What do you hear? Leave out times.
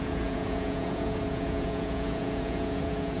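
Scania KUB city bus under way, heard inside the passenger cabin: a steady engine and drivetrain drone with several whining tones that slowly shift in pitch.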